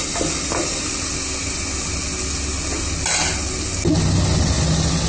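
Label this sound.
frying food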